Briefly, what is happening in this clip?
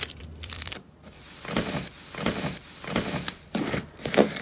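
Slime being squeezed, pressed and pulled apart by hand, giving dense crackly popping and sticky tearing.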